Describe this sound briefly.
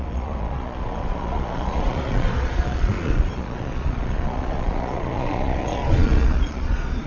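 Road traffic on a city street: vehicles passing one after another.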